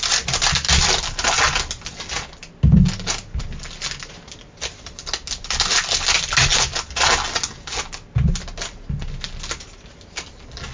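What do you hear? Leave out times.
Foil trading-card packs being torn open, their wrappers crinkling in four bursts of crackle, with short low knocks of packs and cards set down on the table between them.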